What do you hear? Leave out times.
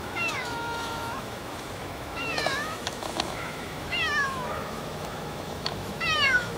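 Ginger-and-white cat meowing for food.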